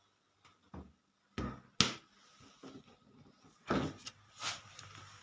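About five short plastic knocks and clatters from the fridge's interior fittings, shelves and crisper drawer, being handled and bumped, spread over the few seconds with quiet between them.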